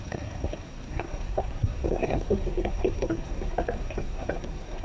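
Muffled underwater sound of a swimming pool, picked up by a camera under the water: scattered small clicks and taps, then squeaky gurgling from a little after a second in until near the end.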